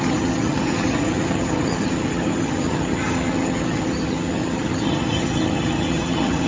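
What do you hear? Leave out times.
Steady electrical hum of high-voltage substation equipment at a 220 kV substation: a low drone made of several steady tones that holds unchanged throughout.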